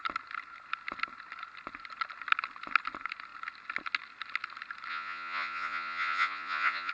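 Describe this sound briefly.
Raindrops tapping steadily on the bike-mounted camera's housing over muffled wind and tyre noise from a motorcycle riding through rain on wet streets.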